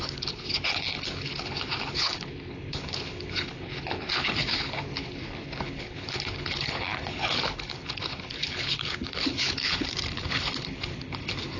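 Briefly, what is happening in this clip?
Plastic shrink wrap around a tray of soup cans being slit and torn, crinkling and crackling in irregular scratchy bursts.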